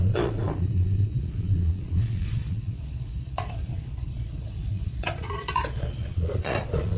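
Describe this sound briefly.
Metal ladle and glass plates clinking and knocking as rice is served from a steel pot, a scattering of sharp separate clinks with a few louder knocks, over a steady low hum.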